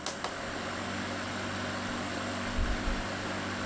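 Seekr Sirocco II 12-volt fan: two sharp clicks of its control, then the fan running at its second speed with a steady hum and airflow hiss. A dull low bump comes about three seconds in.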